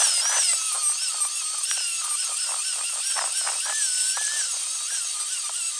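Angle grinder grinding into a steel tube, starting abruptly with a high whine whose pitch wavers and dips as the disc bites into the metal.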